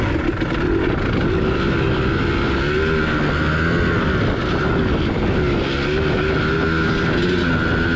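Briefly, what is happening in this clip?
2001 Kawasaki KX250's single-cylinder two-stroke engine running under way on a dirt trail, its pitch rising and falling as the throttle opens and closes and the gears change.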